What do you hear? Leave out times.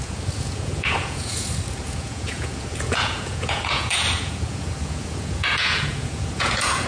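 Scattered plastic clicks and short scrapes from egg-shaped plastic lip balm cases being handled and twisted open, two sharp clicks standing out among softer taps.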